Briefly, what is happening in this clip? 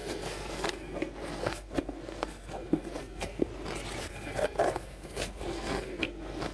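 Mouthfuls of shaved ice being bitten and crunched, a dense, uneven run of crunches and crackles.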